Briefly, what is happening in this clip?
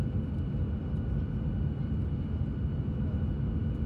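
Steady cabin noise inside an airliner on approach to land: a low, even rumble of engines and airflow with a few faint steady tones above it.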